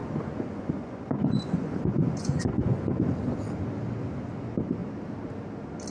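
Aerial fireworks shells bursting about two miles off, heard as a scatter of dull booms: a cluster from about a second in, and one more about four and a half seconds in.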